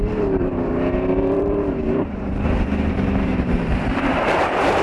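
Engine of a lifted SUV on large off-road tyres driving up a gravel road toward the microphone: a steady engine drone whose pitch drops sharply about two seconds in. A rush of tyres on gravel grows as the vehicle draws close near the end.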